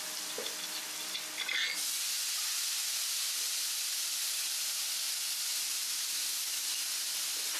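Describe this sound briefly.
Foie gras and vegetables sizzling on a steel teppanyaki griddle, with scattered clinks and scrapes of a metal spatula and fork on the hot plate.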